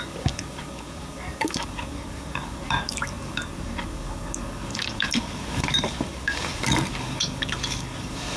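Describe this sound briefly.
A spoon clicking and scraping against a glass mug as a soy-sauce dressing is stirred with chopped onion, in irregular clinks.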